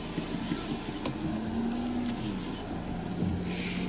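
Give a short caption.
Inside a small car's cabin: the engine runs quietly at low revs while the car is manoeuvred slowly to park.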